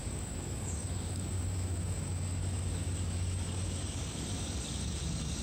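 Insects trilling steadily, a continuous high-pitched buzz, over a faint low hum.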